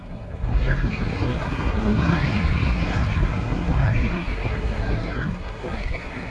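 Wind buffeting the microphone over sea water sloshing and rushing along the hull of a small boat moving at trolling speed, a steady noisy rumble without a clear tone.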